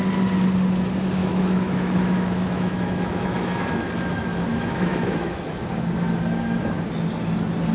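Outboard engines of a Front Runner 39 center-console fishing boat running at a steady pitch, over the rush of water and wind. About halfway through, the engine note splits into two slightly different pitches.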